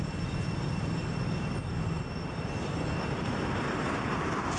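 Road traffic: a steady low rumble, with a passing vehicle growing louder over the last second or so.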